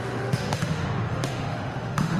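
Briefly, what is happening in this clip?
Volleyball rally in a gymnasium: several sharp slaps of the ball being played, ringing in the hall, over steady chatter from players and onlookers and a low hum.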